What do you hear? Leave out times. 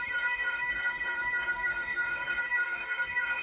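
Approaching Amtrak passenger train.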